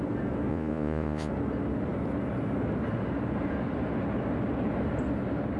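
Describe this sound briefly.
Norfolk Southern freight train crossing a steel truss bridge: diesel locomotive engines running steadily under the rumble of the cars on the rails.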